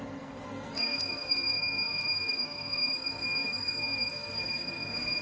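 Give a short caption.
Medical laser's emission tone.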